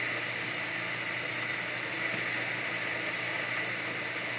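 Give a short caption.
Haeger 618Plus hardware insertion press and its vibratory bowl feeder running: a steady machine hum over a dense high hiss that holds throughout, with no clear strokes or knocks.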